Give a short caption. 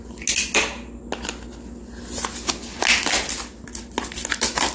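Plastic shrink-wrap being slit with a box cutter and pulled off a cardboard trading-card box.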